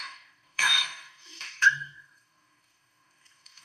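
Ice cubes dropping into a glass tumbler: three clinks about a second apart, each ringing briefly.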